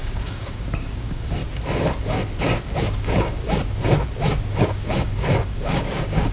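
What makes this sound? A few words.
knife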